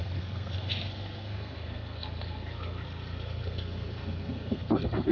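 An engine running steadily with a low, even drone.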